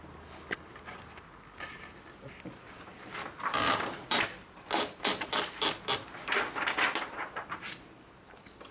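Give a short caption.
Torpedo 15 portable typewriter being handled: irregular mechanical clicks and clatter from its carriage and keys, with a few denser runs of rapid clicks.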